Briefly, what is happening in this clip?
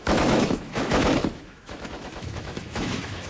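Battle gunfire.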